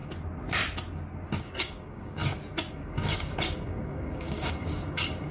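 Kitchen knife knocking on a cutting board as onion is sliced: about eight irregular, sharp knocks, the loudest about half a second in.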